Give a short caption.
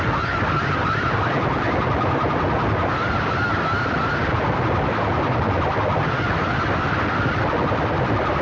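Banks of horn loudspeakers from rival sound systems playing at full power, giving a loud, steady, distorted wall of sound.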